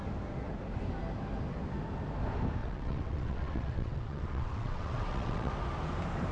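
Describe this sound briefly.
Busy city street noise: steady road traffic, with a crowd's voices mixed in.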